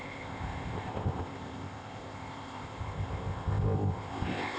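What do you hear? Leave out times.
Single-engine jump plane's engine and propeller droning with wind rushing in through the open door.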